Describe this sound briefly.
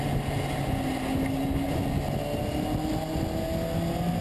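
Racing pickup truck's engine heard from inside the cab at racing speed, its pitch climbing through each gear and dropping back at every upshift.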